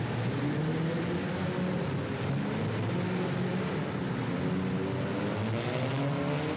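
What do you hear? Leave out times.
Several compact demolition-derby cars' engines revving together, with many pitches rising and falling over one another as the cars accelerate and manoeuvre.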